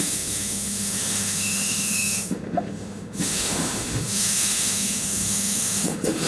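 Breath blown hard through a drinking straw into a nano tape balloon pouch: two long airy blows of a few seconds each, with a short break about two seconds in. The tape pouch is not inflating despite the effort.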